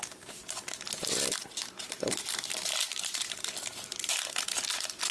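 Foil Yu-Gi-Oh! booster pack wrapper crinkling and crackling as it is handled and torn open by hand, a dense run of small crackles.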